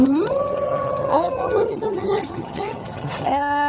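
A person's high voice sliding up into a long drawn-out vowel held for about two seconds, then near the end a lower voice holding another steady vowel.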